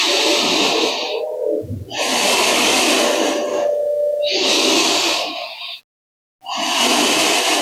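A person breathing slowly and deeply in and out while holding a yoga pose: about five soft, airy breaths, each lasting one to two seconds, with short pauses between them.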